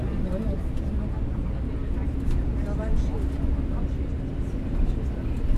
Bus nach Leuk im Wallis
Busgeräusche nach Leuk für Umsteigen in Zug
Inden, Schweiz, 9 July 2011